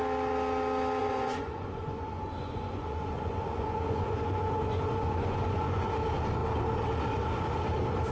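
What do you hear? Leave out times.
Two blasts of an EMD WDG4D diesel-electric locomotive's horn, heard from inside the cab.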